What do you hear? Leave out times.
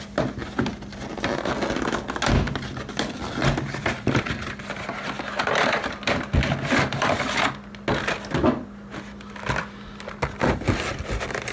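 A cardboard collector box being handled and opened and its clear plastic blister tray pulled out: scattered sharp knocks and taps of the box and tray against the counter, with crinkling of cardboard and plastic.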